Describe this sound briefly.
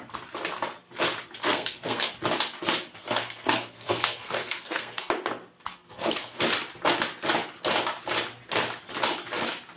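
Fries being tossed and mixed with paprika in a bowl.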